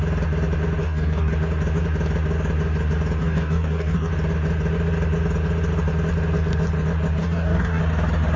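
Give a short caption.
Yamaha VMAX SX 700's three-cylinder two-stroke engine idling steadily on the stand.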